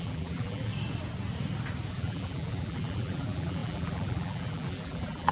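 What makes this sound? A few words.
chirping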